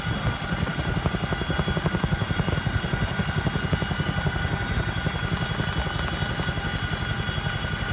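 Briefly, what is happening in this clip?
Helicopter in flight heard from on board: a fast, steady rotor beat low down with a constant high whine over it.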